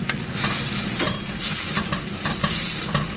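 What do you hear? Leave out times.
Food sizzling in an earthenware ttukbaegi pot over a gas burner.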